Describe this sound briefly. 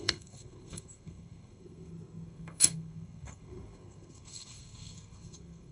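Rubber ink sac being cut to length with a blade pressed against a wooden board.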